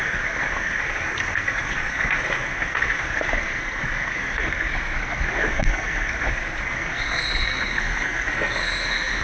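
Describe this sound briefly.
Underwater sound of an underwater hockey game picked up by a submerged camera: a steady hiss with scattered sharp clicks and knocks as sticks and puck strike the pool floor.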